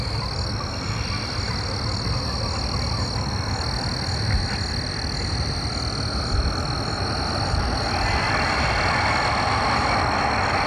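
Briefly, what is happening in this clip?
Steady high-pitched night chorus of calling insects, a continuous trilling that holds on one pitch, over a low outdoor rumble.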